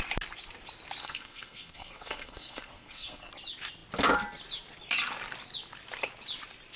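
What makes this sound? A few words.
bird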